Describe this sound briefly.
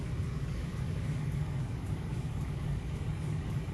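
Steady low rumble with a faint air rush inside a VW Golf 4's cabin, from the running car and its heater blower fan, close to the blower housing under the dash.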